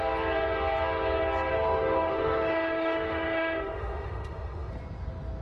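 Locomotive air horn sounding one long blast, a chord of several tones together, that cuts off about three and a half seconds in, over a low rumble.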